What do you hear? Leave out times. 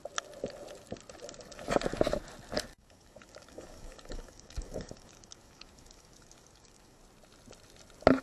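Underwater sound around a submerged action camera: water gurgling and bubbling in uneven gushes.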